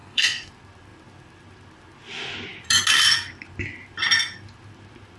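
A steel spoon clinking against a drinking glass: a few separate clinks, the loudest about two and a half seconds in, as red syrup is stirred into a glass of cold water.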